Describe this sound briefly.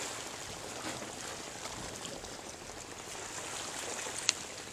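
Small waves lapping and washing against shoreline rocks, rising and falling in gentle swells.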